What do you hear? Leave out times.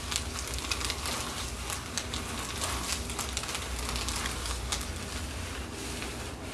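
Soft, continuous crackling rustle of hands kneading a person's neck and hair against a treatment table's headrest, over a steady low hum.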